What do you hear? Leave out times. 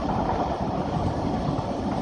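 Freight train passing close by.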